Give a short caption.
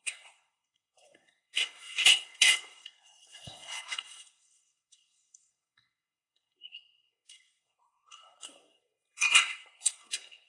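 Metal spoon and fork clinking and scraping against a ceramic plate and soup bowl while eating rice and chicken soup. The clinks come in short clusters.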